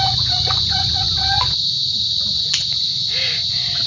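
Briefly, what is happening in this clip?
Insects in the mangroves, crickets or cicadas, buzzing steadily at one high pitch.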